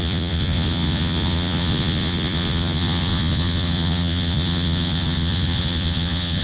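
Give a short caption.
Steady, high-pitched insect drone with a constant low rumble underneath.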